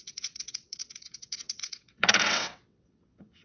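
Two dice rattled in a hand: a rapid run of sharp clicks for about two seconds, then a single louder clatter lasting about half a second, and a couple of faint ticks near the end.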